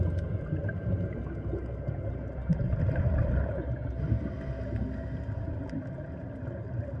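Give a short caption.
Underwater sound of a scuba dive.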